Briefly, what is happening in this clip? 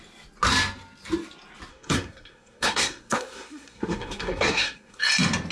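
Aluminium cooking pots and lids clanking as they are handled, a string of sharp metal clatters.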